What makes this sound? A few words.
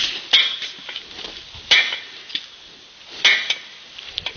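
knocks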